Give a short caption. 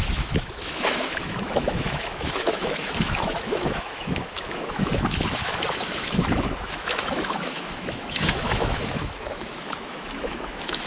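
River water rushing and splashing around a kayak, with wind buffeting the microphone in irregular gusts.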